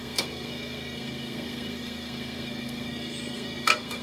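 Steady low mechanical hum from a running kitchen appliance, with a few light knocks as pieces of rump roast are set down in the slow cooker's crock, once about half a second in and twice near the end.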